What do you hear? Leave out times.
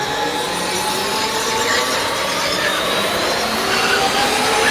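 Hamburg U-Bahn DT4 electric train accelerating away from the platform, its traction motors whining in several tones that rise steadily in pitch.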